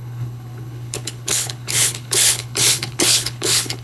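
Spray bottle misting: a rapid run of short spritzes, about three a second, starting about a second in.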